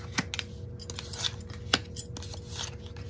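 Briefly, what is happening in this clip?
Tarot cards being drawn from a deck and laid down on a cloth-covered table: a scattered run of soft, irregular clicks and flicks.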